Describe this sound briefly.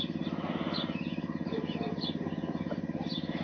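A steady low hum runs throughout.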